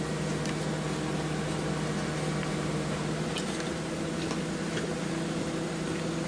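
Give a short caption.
Angle grinder working a galvanized steel sheet, turned down low.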